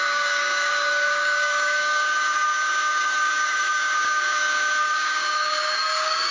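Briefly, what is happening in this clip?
Hericaine H11 cordless stick vacuum's motor running with a steady whine that steps up in pitch several times as it is switched through its speed settings.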